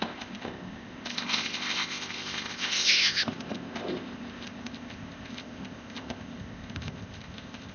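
Outdoor street ambience: a steady low hum under a background of noise, with scattered small clicks and knocks and a brief hiss about three seconds in.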